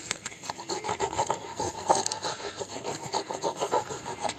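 Rapid, uneven scraping and rasping against the hard woody shell of a stone apple (bael fruit), with small sharp clicks, as the shell is worked at to break it open.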